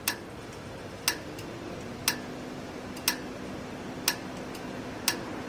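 Pedestrian crossing signal ticking slowly, about one sharp tick a second, the waiting (don't-walk) locator tick of a push-button crossing, over a steady street hum; it cuts off suddenly near the end.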